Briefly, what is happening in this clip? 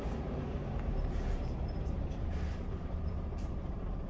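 Scania DC9 9.0-litre diesel of a Scania N94UD double-decker bus, heard from inside the saloon.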